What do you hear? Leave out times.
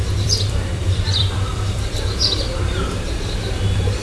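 Birds chirping.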